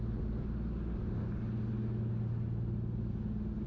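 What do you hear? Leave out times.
Wonder Naruto sightseeing boat's engines running steadily under way, a loud even low drone, with the rushing of its churning wake.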